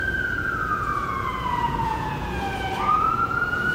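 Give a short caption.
Emergency-vehicle siren wailing.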